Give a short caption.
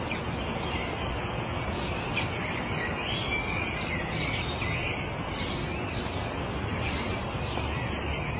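Small birds chirping over a faint, steady outdoor hiss.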